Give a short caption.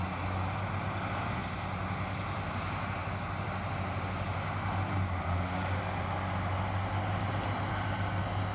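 Heavy diesel engine of an earthmoving machine running continuously with a deep, rapid throb, together with a steady mechanical rumble.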